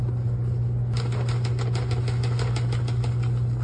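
A steady low hum, with a plastic food bag crinkling and crackling as it is handled from about a second in.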